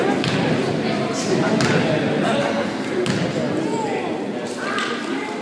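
A basketball bouncing a few times on a hardwood gym floor as a free-throw shooter dribbles before the shot, over a low murmur of spectators' voices in a large gym.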